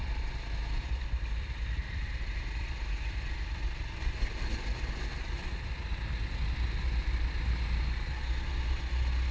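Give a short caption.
Racing kart engine running hard, heard from a camera mounted on the kart, its note swelling and easing several times as the kart speeds up and slows through the corners over a steady low rumble.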